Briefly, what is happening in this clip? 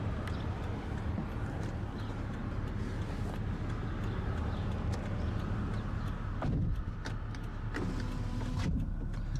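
Driver's power window on a 2012 Toyota Alphard running down with a steady motor sound.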